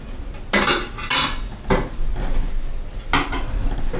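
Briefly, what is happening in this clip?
Sheet-metal parts of a Broan 655 bathroom heater and exhaust fan clanking and scraping as they are hooked onto hanger ears and pushed up into place in the ceiling opening. It comes as a string of separate knocks and scrapes.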